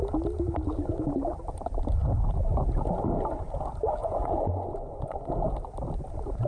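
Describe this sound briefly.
Muffled underwater water noise from a camera held beneath the sea surface: continuous low sloshing and gurgling of moving water that swells and falls irregularly.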